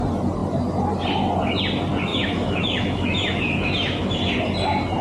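A bird calling a run of about eight quick down-slurred high notes, roughly two a second, starting a second in and ending shortly before the end, with a faint lower chatter at its start and near its end. Underneath is a steady low hum of background noise.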